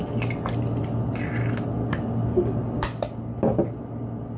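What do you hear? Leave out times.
Scattered sharp clicks and taps of hands handling objects close to the microphone.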